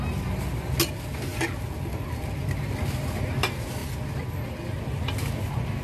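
Food sizzling as it is stirred in a pan, with several sharp clicks of a utensil against it, over a steady low rumble.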